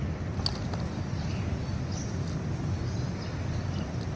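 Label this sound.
chainsaw chain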